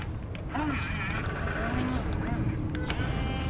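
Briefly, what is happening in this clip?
Electric motors of a radio-controlled toy excavator whining as the arm, stick and bucket move, the pitch gliding up and down and stopping and starting with each control input.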